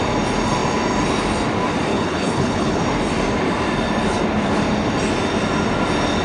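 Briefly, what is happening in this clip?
Eurostar Class 374 (e320) electric high-speed train running slowly past at a steady level.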